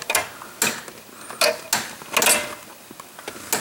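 Needle-nose pliers pulling the cut baling wires out of a freshly installed door-hinge spring: sharp metallic clicks and clinks, about half a dozen, irregularly spaced, with a small cluster about two and a half seconds in.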